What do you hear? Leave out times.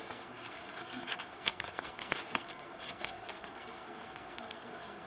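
Crisp paper pages of a handmade journal being turned and handled: crinkling, rustling and sharp little snaps of paper in irregular bursts.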